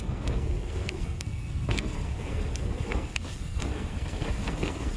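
Mountain bike, a Nukeproof Mega 290, riding fast down a rough downhill trail: a constant low rumble of tyres and wind on the camera's microphone, broken by irregular sharp clicks and knocks as the bike goes over bumps.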